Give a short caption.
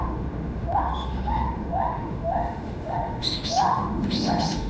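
Chimpanzee pant-hoot.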